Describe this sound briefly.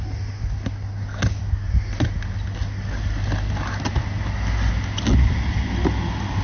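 A blade slitting the packing tape on a cardboard box and the flaps being pulled open: scraping and rustling of cardboard with a few sharp clicks and knocks.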